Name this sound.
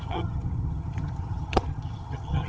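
baseball glove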